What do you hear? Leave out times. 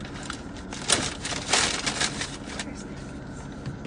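Fast-food paper bag and wrappers rustling and crinkling in irregular bursts, over a faint steady low hum.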